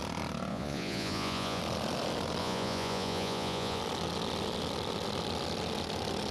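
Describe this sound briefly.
A pack of mini bikes and motorcycles running together, the small engines idling and revving around a stop.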